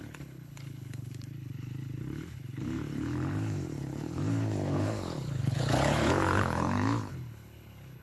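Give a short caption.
Enduro motorcycle engines revving, the pitch rising and falling as the riders shift gears.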